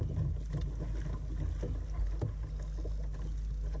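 Wind buffeting the camera microphone as a steady, uneven rumble, with choppy water splashing against a plastic kayak hull.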